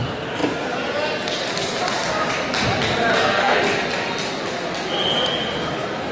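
Several voices talking and calling out in a sports hall, with scattered small knocks. About four and a half seconds in there is a short, steady whistle blast, a wrestling referee's whistle.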